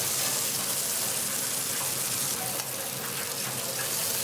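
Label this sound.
frying food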